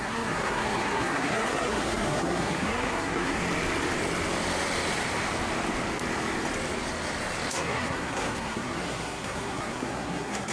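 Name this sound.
waves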